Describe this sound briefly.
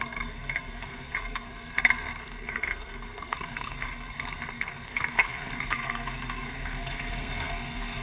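Steady rush of wind over a wing-mounted camera on a soaring tandem hang glider, buffeting the microphone, with no engine.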